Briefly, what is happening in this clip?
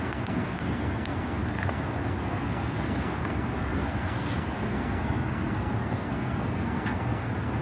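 Steady low rumble of road traffic, even in level, with a few faint clicks.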